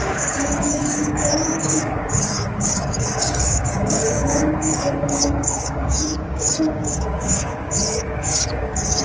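Eurasian tree sparrow nestlings begging in their nest: a steady run of short, high, thin chirps, about three a second, a few louder ones toward the end.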